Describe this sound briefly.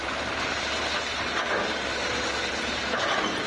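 Hitachi hydraulic excavator's diesel engine running steadily under digging load, with repeated knocks and scrapes of the steel bucket biting into soil and rock.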